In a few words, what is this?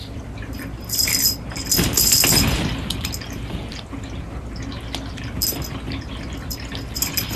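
plastic balls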